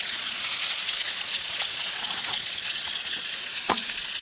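Bacon sizzling in a frying pan over a small wood fire: a steady hiss with scattered small pops. It cuts off suddenly shortly before the end.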